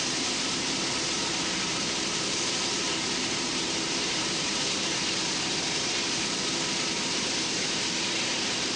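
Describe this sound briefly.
Rear distributed-power diesel locomotives of a heavy loaded coal train, an EMD SD70ACE with a GE AC44C6M, working hard up a grade: a loud, steady howl of held tones over a dense engine drone.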